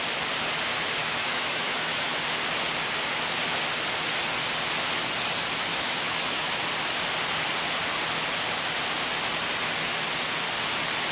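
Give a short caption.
Steady cabin noise of a light aircraft in flight.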